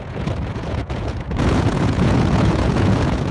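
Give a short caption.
Car driving, heard from inside the cabin: a steady rumble of tyre and wind noise.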